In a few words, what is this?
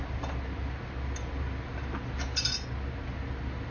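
ratchet wrench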